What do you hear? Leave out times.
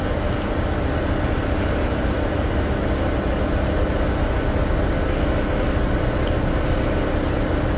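Steady low drone of the cruise ship Norwegian Dawn's engines and onboard machinery as it approaches, with a constant hum tone.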